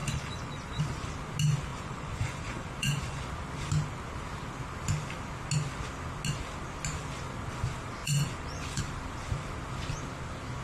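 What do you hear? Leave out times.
Wire potato masher crushing cubes of firm tofu in a glass bowl.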